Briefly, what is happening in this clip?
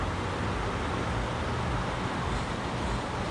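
City road traffic heard from a bicycle: a steady wash of passing cars and engine noise over a constant low rumble.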